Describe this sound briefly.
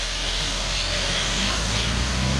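Dump truck spreading gravel from its raised bed as it pulls away: a steady hiss and rattle of stone pouring onto the driveway.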